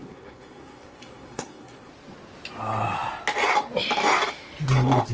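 Steel plates, cups and utensils clinking and rattling on a floor during a meal, starting about two and a half seconds in, with a sharp clink near the end. Two brief low voice sounds come in between.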